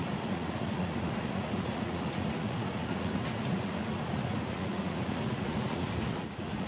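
Loaded ethanol tank cars of a freight train rolling past: a steady, loud noise of steel wheels running on rail.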